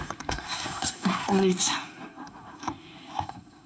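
Rustling and light knocks of a power bank and its paper packaging being handled on a table, loudest in the first second, then fading to a few faint taps.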